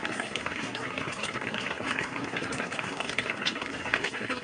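Sukiyaki broth simmering in a pot on a gas stove: a steady fine bubbling crackle with many small pops.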